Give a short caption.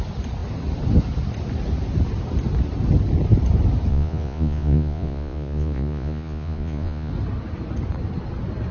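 Low, uneven rumble of city street noise: distant traffic mixed with wind buffeting the microphone.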